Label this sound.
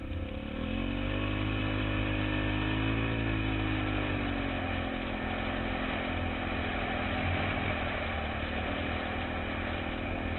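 vehicle engine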